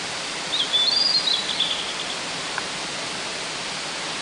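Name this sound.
flycatcher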